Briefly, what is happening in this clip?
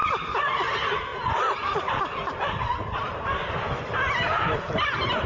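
People laughing and chuckling, a dense run of short rising and falling cries.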